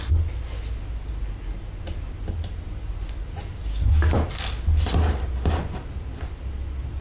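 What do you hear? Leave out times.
Small handling clicks and taps from soldering work on a motherboard.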